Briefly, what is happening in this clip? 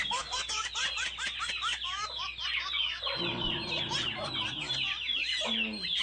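Chickens clucking and cheeping: a dense, unbroken run of short falling calls crowding on one another.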